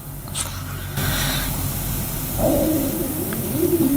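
A soft breath about a second in, then a faint, low, gurgling stomach rumble over the last second and a half.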